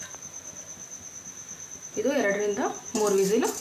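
A steady, high-pitched pulsing trill runs throughout, with a person starting to speak about two seconds in.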